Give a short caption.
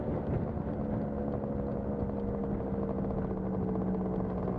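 Lambretta scooter's single-cylinder two-stroke engine running under way on the road.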